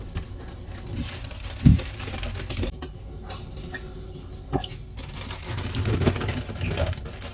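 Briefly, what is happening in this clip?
Kitchen handling noises: baking paper and aluminium foil crinkling and rustling, with scattered light clinks and knocks of metal cookware.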